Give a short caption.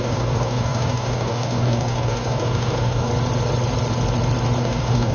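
Drill press running steadily while its bit cuts through a stack of aluminum plates, peeling off long curling shavings, nearly through the hole.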